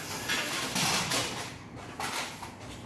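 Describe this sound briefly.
Plastic cassette tape cases clicking and clattering as they are picked up, sorted and stacked by hand.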